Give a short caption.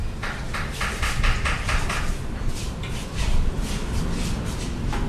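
Hand-tool work.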